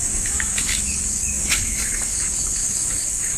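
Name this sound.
rooster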